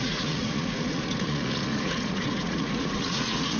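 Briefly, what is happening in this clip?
Tomato masala sizzling in the stainless-steel inner pot of an electric multicooker while a metal ladle stirs it, scraping against the pot now and then, over a steady low hum.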